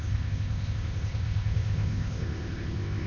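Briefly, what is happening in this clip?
A John Deere Z930M zero-turn mower's V-twin engine running steadily at mowing speed.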